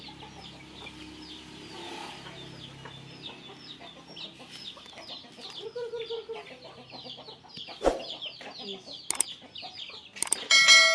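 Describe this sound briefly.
Chickens.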